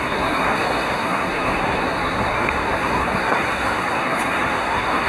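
Steady outdoor rushing noise, with a few short clicks about two and a half and three and a half seconds in.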